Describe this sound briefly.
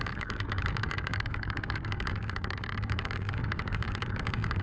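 Mountain bike rolling fast down a loose gravel trail: a continuous rumble of tyres on stones with dense, irregular rattling from the bike, and wind buffeting the bike-mounted camera's microphone.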